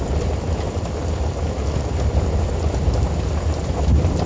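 Rain falling steadily during a thunderstorm, with a low rumble underneath and one louder thump about four seconds in.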